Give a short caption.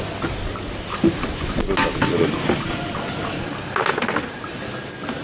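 Handling noise from a plastic crate of live catfish being carried and set down: scattered knocks and taps.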